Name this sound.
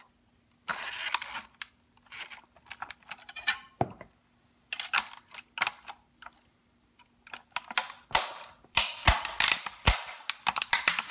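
toy car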